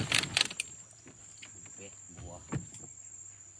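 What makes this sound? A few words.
fishing line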